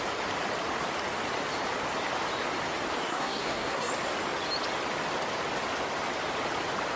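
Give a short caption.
Waterfall: a steady rush of falling water, with short high bird chirps scattered throughout.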